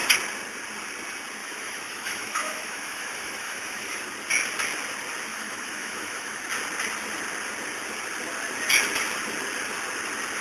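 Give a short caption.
A forklift handling metal racks of hollow clay bricks.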